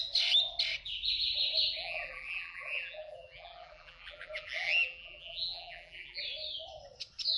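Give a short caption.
Chinese hwamei singing: long runs of loud, varied whistled phrases and fast trills, broken by short pauses, over a lower call repeated steadily underneath.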